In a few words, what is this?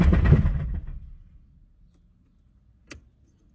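car engine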